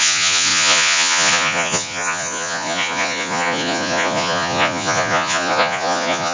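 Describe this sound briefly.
Freshly washed Chinese cabbage hitting hot oil in a stainless steel wok.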